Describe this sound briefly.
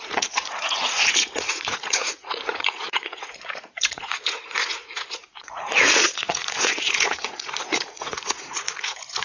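Close-miked eating sounds of a person biting and chewing sauce-coated seafood boil: a steady stream of irregular wet smacks, crunches and chews.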